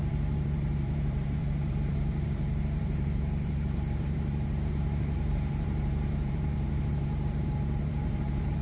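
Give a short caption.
Semi truck engine and road noise heard from inside the cab while cruising on the highway: a steady low drone.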